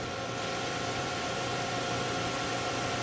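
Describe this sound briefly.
Hydraulic system of a 795-ton hydraulic molding press running through a cycle.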